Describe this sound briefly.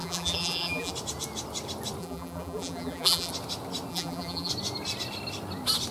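Coots bathing: splashing in shallow water and flapping their wings, with many short high bird chirps. A few sharp clicks stand out as the loudest sounds.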